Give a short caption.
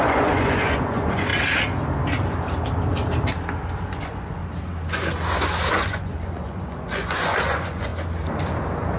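Manual building work: gritty scraping and shovelling of sandy soil and gravel in a plastic mixing tub, in several stretches, with scattered sharp clinks and knocks of steel tools and rebar.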